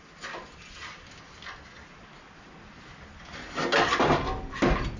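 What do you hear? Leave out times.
Hand-work knocks and clatter from parts in the bare metal frame of a John Deere AMT 600 utility vehicle.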